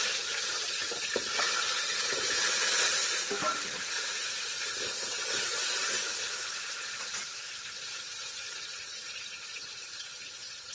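Taro pieces dropped into hot oil in a karahi, sizzling loudly the moment they hit the oil, then slowly settling into a quieter, steady sizzle. A few light knocks come through the sizzle.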